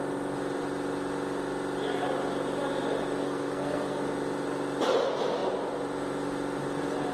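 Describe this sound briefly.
Steady machine hum of the pump driving a brewery whirlpool, mixed with water swirling in the tank. A short louder disturbance breaks in late on.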